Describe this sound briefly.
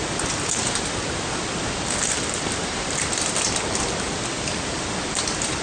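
Silicone spatula smoothing thick brownie batter in a foil-lined metal baking pan: faint, soft scrapes and squishes that come and go.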